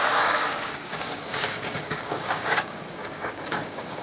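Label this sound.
album page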